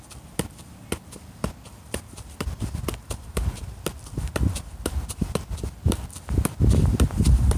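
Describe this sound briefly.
Soccer ball being juggled: a steady run of light taps as foot and leg strike the ball, one touch after another without a break.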